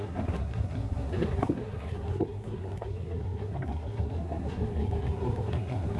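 A small boat's outboard motor running steadily while under way, heard from on board as a low rumble that grows slowly louder.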